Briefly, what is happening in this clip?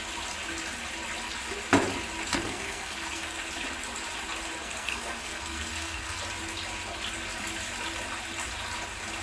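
Beaten egg sizzling steadily in a little hot oil in a nonstick wok as a thin omelette sets. A few light clicks over it.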